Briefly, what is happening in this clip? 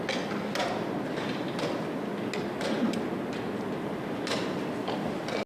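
Sharp irregular clicks and knocks of wooden chess pieces being set down and a chess clock being pressed during a fast blitz game, over a steady murmur of room noise.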